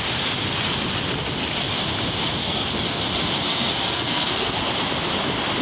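Sea surf washing in over a sandy beach: a steady rush of breaking waves and spreading foam, with wind buffeting the microphone.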